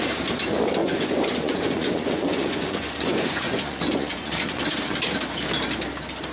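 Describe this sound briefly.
Swamp buggy running along a rough dirt trail: a steady engine and ride noise with many small knocks and rattles from the open vehicle as it bumps along.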